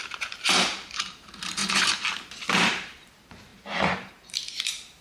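Clicks, rattles and clacks of a Parkside cordless stapler's staple magazine being opened and reloaded with a strip of larger staples, with three louder clacks among the small clicks.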